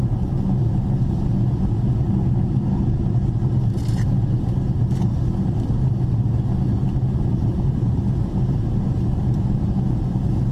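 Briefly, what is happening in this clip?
Steady low cabin drone inside a Boeing 777-300ER in descent: its GE90 jet engines and the air rushing past the fuselage, heard from a window seat over the wing.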